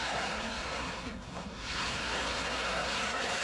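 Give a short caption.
Long-handled aluminium bull float sliding over freshly placed wet concrete, smoothing the new floor.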